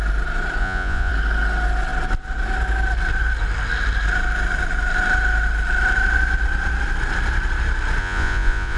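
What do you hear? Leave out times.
Go-kart engine running at speed, its revs rising and falling through the corners, with heavy wind buffeting on the onboard camera's microphone.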